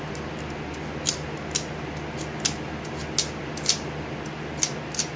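Hobby knife blade scraping dried glue off a small plastic model-kit part in short, sharp scratchy strokes, about eight of them starting about one and a half seconds in, over a steady low hum.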